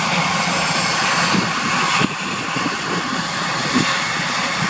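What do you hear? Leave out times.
Airbus A400M's four TP400 turboprop engines running as it taxis: a loud, steady propeller drone and turbine whine.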